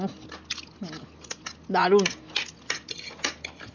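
A metal spoon and a fork clicking and scraping against dinner plates in many quick separate clinks. Two short voiced sounds from one of the eaters, a faint one at the start and a louder one about one and a half seconds in.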